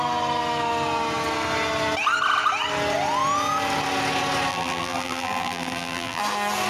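Several fire truck sirens wailing at once as a line of fire engines passes, their overlapping tones sliding slowly in pitch. A louder short burst of quick rising and falling tones comes about two and a half seconds in.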